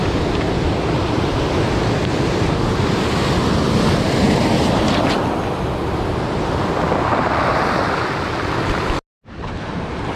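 Ocean surf washing and breaking, a steady rush with swells, with wind on the microphone. It cuts off abruptly about eight and a half seconds in, giving way to a quieter outdoor background with a few faint clicks.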